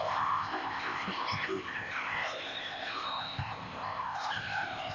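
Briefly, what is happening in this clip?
Indoor volleyball play in a big multi-court hall: the ball being struck and players moving on the court, under a steady din of players' calls and spectator chatter.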